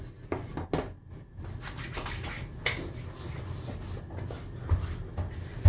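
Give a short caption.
Hands rubbing aftershave into freshly shaved skin of the face and neck: a soft, irregular rubbing, with a couple of light clicks a little before it starts.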